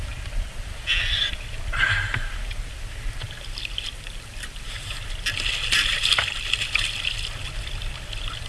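Hooked juvenile seagull thrashing and beating its wings on the water beside a kayak, with splashing that comes in short bursts early on and thickens into a longer spell of rapid splashes in the middle. A steady low rumble of wind on the microphone runs underneath.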